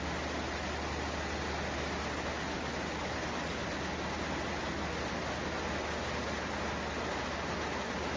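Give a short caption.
Steady rushing hiss with no clear pattern.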